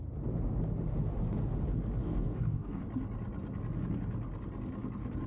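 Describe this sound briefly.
Boat's outboard motor running steadily at low speed, a continuous low rumble.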